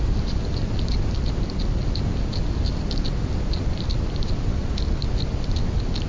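Fox eating a slice of bread spread with honey: a run of small, irregular clicking and smacking sounds from its mouth, over a steady low rumble.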